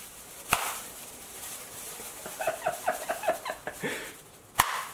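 Two sharp finger snaps inside a plastic bag filled with Halon gas, about four seconds apart, the second the louder. A run of about ten short, quick sounds comes between them. The snaps are loud and low in pitch, because sound travels more slowly in the heavy gas.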